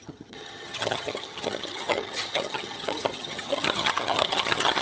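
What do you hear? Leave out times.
Twin-shaft shredder's steel cutter blades crunching up a wristwatch.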